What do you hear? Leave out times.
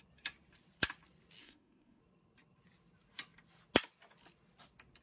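Hand ratchet clicking in short runs as aluminum Torx bolts are backed out of the BMW N54 engine's oil deflector plate, with sharp metal clinks of the socket and bolts.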